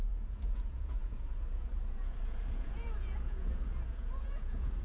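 Steady low rumble of a vehicle on the move, with road noise, and faint voices briefly in the background about halfway through.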